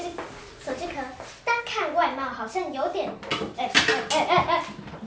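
Young children's voices chattering, with a few light knocks from things being handled on a wooden table about midway.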